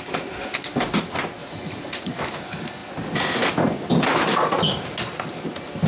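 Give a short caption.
Scattered light clicks and taps of hands handling the metal and plastic parts of an HPI Savage RC truck chassis.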